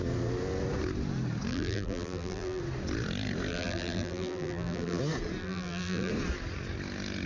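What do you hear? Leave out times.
Yamaha YZ motocross bike's engine, ridden hard, revving up and dropping back again and again as it is worked through the throttle and gears, over rushing wind.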